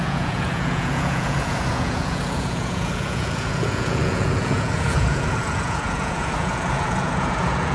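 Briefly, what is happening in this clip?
Street traffic.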